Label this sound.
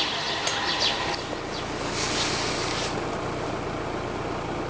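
birds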